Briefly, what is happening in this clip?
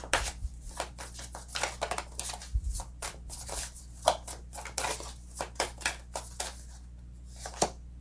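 Tarot deck being shuffled by hand.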